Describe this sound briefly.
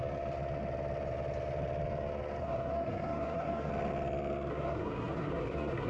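Yamaha 6 hp two-stroke outboard motor running steadily with its leg in a test drum of water, the exhaust churning the water.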